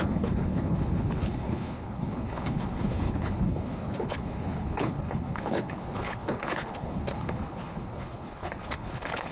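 A Honda Fit's rear passenger door being opened: handle and latch clicks and knocks over a steady low outdoor rumble, the sharpest click about halfway through. The sound begins abruptly just after the start.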